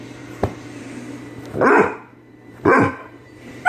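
Pit bull barking: two short, loud barks about a second apart, with a third starting near the end.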